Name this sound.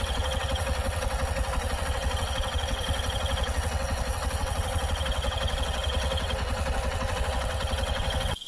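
insect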